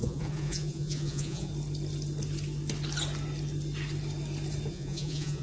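Hands squishing and rubbing a wet, oily marinade into raw chicken: soft, irregular squelches over a steady low hum.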